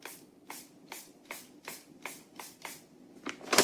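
Pump-spray bottle of makeup sealer spritzed over and over: short hisses, two or three a second, with one louder rush of air near the end.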